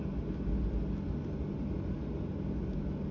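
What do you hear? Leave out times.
Cabin noise of a Boeing 737-800 taxiing, its CFM56-7B turbofan engines at low taxi thrust: a steady low hum over a constant rumble.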